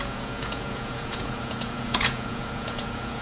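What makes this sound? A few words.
computer mouse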